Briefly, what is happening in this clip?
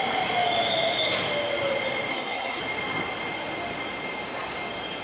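Keisei 3000-series electric train pulling out.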